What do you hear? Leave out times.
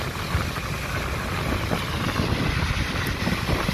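Wind buffeting the microphone over the steady wash of surf breaking on a sandy shore.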